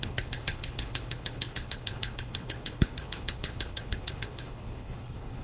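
Black pepper grinder being twisted by hand, a fast, even run of sharp clicks about seven a second that stops about four and a half seconds in.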